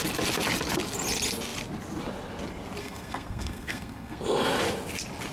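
Scissors cutting through a spent hyacinth flower stalk: a few sharp clicks of the blades, near the start, in the middle and just before the end, with soft rustling of the leaves.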